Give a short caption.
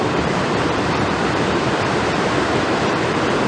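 Steady rushing noise of wind and river water.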